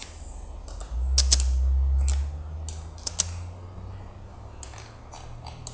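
Scattered clicks of a computer keyboard and mouse as the model is worked on. A low rumble from just under one and a half seconds in lasts about a second and is the loudest sound.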